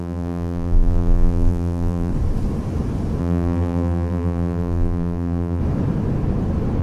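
Gusty wind buffeting the microphone, a low uneven rumble that jumps up about half a second in, over the steady rush of a fast white-water river.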